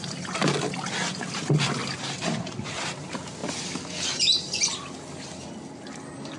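Red plastic cat-litter tray knocked twice as it is picked up, then wet used litter sliding and spilling out of the tilted tray into a plastic basket, with a wet trickling.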